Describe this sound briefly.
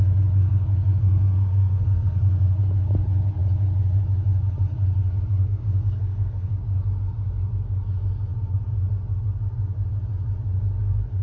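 Chevrolet 396 big-block V8, fitted with headers and dual exhaust, idling steadily with a low, even drone.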